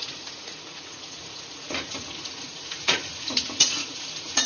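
Vegetables sizzling in an iron kadhai over a high gas flame. From about two seconds in, a steel spatula scrapes and clanks against the pan several times as the shredded cabbage and other vegetables are stir-fried.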